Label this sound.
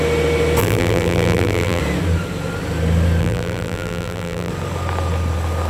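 truck engine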